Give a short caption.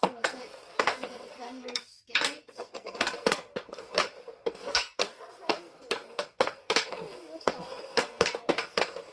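CCM Ribcor Trigger 4 Pro composite hockey stick blade tapping a green training puck back and forth on plastic dryland tiles.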